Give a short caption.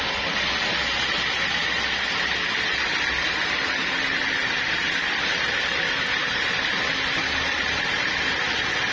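Band sawmill running, its upright band blade sawing lengthwise through a large timber.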